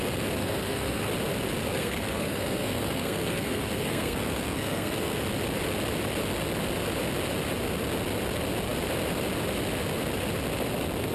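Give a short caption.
Cabin noise of a Paradise light sport airplane in cruise flight: the propeller engine running steadily together with rushing air, heavy in the low end and unchanging.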